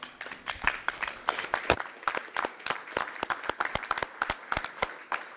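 Applause from a small group of people, with the individual claps distinct and irregular.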